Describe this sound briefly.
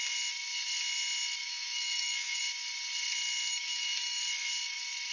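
Drill press running and boring into a wooden board.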